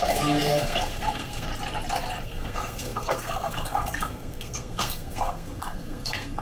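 Water poured from a plastic bottle into a shaker cup: a faint trickle, with a few drips in the second half.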